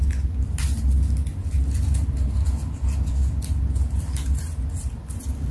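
Colored origami paper being folded and creased by hand: short, irregular scratchy rustles and crinkles over a steady low hum.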